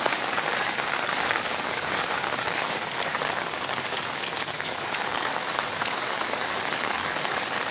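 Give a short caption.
Heavy rain falling steadily, a dense even hiss of rain on the ground and trees.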